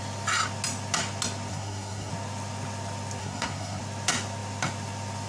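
Metal spoon scraping and knocking against a non-stick frying pan while stirring fried onions and ground spices, with about eight sharp, irregular scrapes and taps over a steady low hum.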